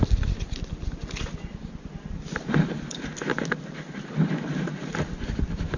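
Plastic clothes hangers clicking and knocking against each other and the rail, with fabric rustling, as a rack of jeans is flicked through by hand. The clicks are sharp and scattered, bunched near the start and again around two and a half to three and a half seconds in.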